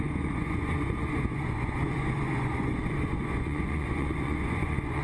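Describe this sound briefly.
Quadcopter's electric motors and propellers buzzing as picked up by its onboard camera, with wind rushing over the microphone. The pitch steps up and down a little as the throttle changes.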